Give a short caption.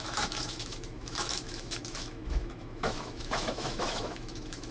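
Foil trading-card pack being handled and torn open: light taps and clicks of packs and cardboard.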